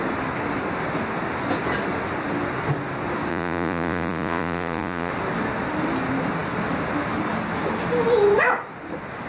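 Beagle giving a single bark about eight and a half seconds in, its pitch rising sharply, over a steady background hiss.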